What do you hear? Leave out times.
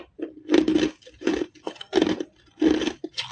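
Ice being bitten and crunched between the teeth, a fast run of crisp cracks.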